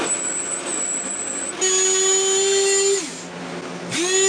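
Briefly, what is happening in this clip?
Drill press boring into a small metal part, with a steady grinding cutting noise.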